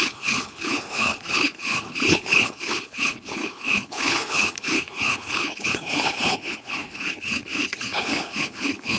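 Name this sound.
bow drill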